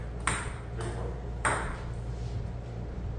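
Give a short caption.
Table tennis ball clicking against paddles and the table top in a rally, sharp ticks at an uneven pace with a few short pauses.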